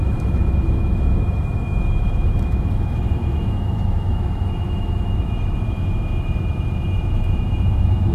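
Semi truck's diesel engine running steadily at high revs in eighth gear, engine-braking a fully loaded truck down a steep downgrade with the service brakes off, heard from inside the cab as a steady low rumble with a thin high whine over it.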